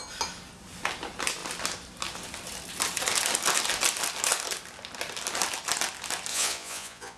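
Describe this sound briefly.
Plastic bag of shredded mozzarella crinkling as it is handled.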